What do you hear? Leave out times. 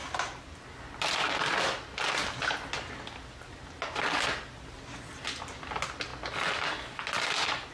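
Marinated chicken drumsticks handled by a gloved hand and dropped into a zip-top plastic bag.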